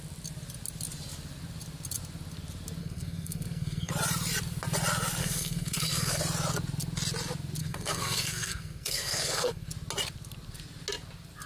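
A flat spatula stirring and scraping through a simmering curry in a large metal kadai, with several sharp knocks of the spatula against the pan's side from about four and a half seconds in, over a steady low hum.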